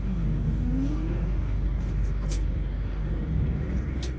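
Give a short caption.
Tour boat's engine running steadily with a low hum, with a few sharp clicks and a brief faint voice over it.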